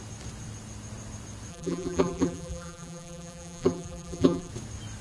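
A steel seal-carving knife pushed through a soft seal stone in short cuts, each a brief scrape: three close together about two seconds in and two more about four seconds in, over a low steady hum.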